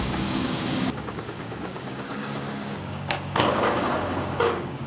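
Skateboard wheels rolling on asphalt, then a sharp pop a little over three seconds in and the board grinding along a steel road guardrail with a scraping sound, followed by a sharp clack near the end as it lands.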